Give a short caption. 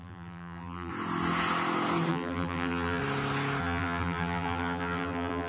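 Modified Ford Sierra Sapphire's Pinto engine on twin Weber DCOE carburettors, heard as the car drives past at speed.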